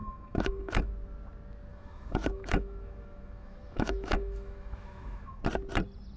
Sound effects > Objects / House appliances
250607 05h10ish Albi Madeleine - Traffic light crossing button
Subject : The crossing button at traffic lights being clicked/pressed Date YMD : 2025 06 07 (Saturday). Early morning. Time = Location : Albi 81000 Taarn Occitanie France. Hardware : Tascam FR-AV2, Rode NT5 with WS8 windshield. Had a pouch with the recorder, cables up my sleeve and mic in hand. Weather : Grey sky. Little to no wind, comfy temperature. Processing : Trimmed in Audacity. Other edits like filter, denoise etc… In the sound’s metadata. Notes : An early morning sound exploration trip. I heard a traffic light button a few days earlier and wanted to record it in a calmer environment.
Outdoor, button, France, FR-AV2, Early-morning, click, hand-held, WS8, Urbain, NT5, morning, traffic-light, Single-mic-mono, Occitanie, Mono, Albi, handheld, crossing, Tarn, 2025, Rode, City, Wind-cover, Tascam, Early, Saturday, pressing, 81000